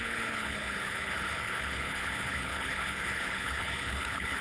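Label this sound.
snowmobile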